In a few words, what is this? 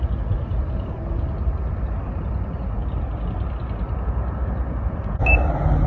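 propeller aircraft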